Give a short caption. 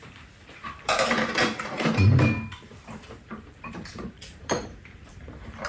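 Two people eating fish cake hot pot: metal spoons and chopsticks clink and scrape against bowls many times.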